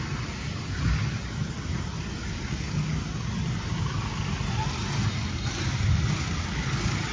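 Busy street traffic: the engines of jeepneys, motorcycles and cars running as they move through an intersection, a steady low rumble.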